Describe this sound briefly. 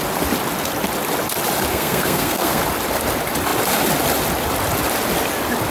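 Fast-flowing river water rushing steadily, with splashing and a few sharp slaps of water as a person wades through the current beside a swimming dog.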